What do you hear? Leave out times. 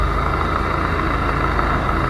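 Fishing boat's engine running steadily at idle: a constant low hum with a steady higher whine, over wind and water noise.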